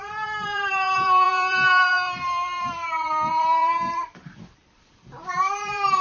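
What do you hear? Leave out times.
A grey-and-white domestic cat gives two long, drawn-out yowls, each held on a nearly steady pitch, with a short break between them. It is caterwauling at a rival cat facing it, a warning in a standoff.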